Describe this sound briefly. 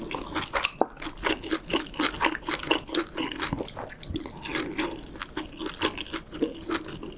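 Close-miked eating of pork-rib kimchi stew with rice: wet chewing and mouth smacks with many small clicks, steady throughout.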